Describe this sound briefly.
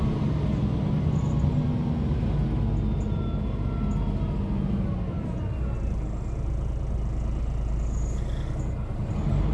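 MAN NG313 articulated city bus heard from inside the passenger cabin: its MAN D2866 diesel straight-six and ZF 5HP-592 five-speed automatic gearbox running under way, with a steady rumble of engine and road noise. The engine pitch rises and falls several times as the bus speeds up and eases off through gear changes.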